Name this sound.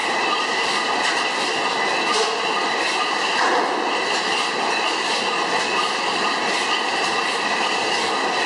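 gas engine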